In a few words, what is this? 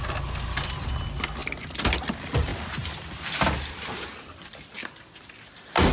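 car door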